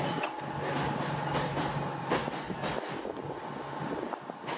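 Mumbai suburban electric local train running, heard from its open doorway: a continuous rumble and rattle of the coach, with scattered sharp clicks from the wheels and track. A steady hum underneath fades out about three seconds in.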